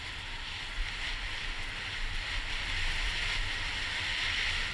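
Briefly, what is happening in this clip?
Wind buffeting the microphone of a helmet-mounted camera on a mountain bike descending fast, over a steady hiss of tyres rolling on a dirt trail. The gusty low rumble rises and falls with the riding speed.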